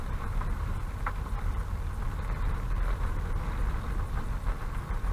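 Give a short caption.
Steady engine and tyre noise of a car driving slowly on an unpaved dirt road, heard from inside the cabin, with a few faint ticks.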